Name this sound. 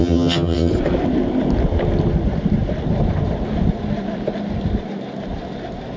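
boat motor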